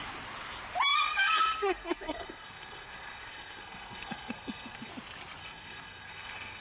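Two loud, high-pitched animal cries about half a second in, followed between three and a half and four and a half seconds in by a run of soft, low, short calls.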